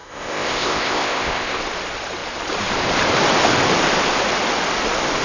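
Beach ambience of surf and wind: a steady rush of breaking waves that fades in just after the start and grows a little louder about halfway through.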